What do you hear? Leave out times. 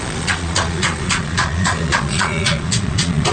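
Steady low rumble of background vehicle noise, with a few faint clicks of metal tools working on the engine's cylinder head.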